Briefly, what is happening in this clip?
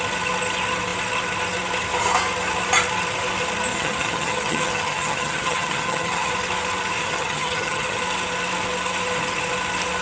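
A steady engine-like mechanical hum running at an even pitch.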